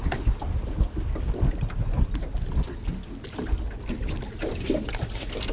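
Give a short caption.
Wind rumbling on a small camera microphone, with scattered knocks and clicks of a fish and gear being handled in a boat.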